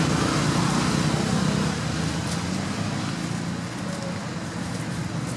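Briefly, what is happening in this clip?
Motor traffic passing on a nearby road.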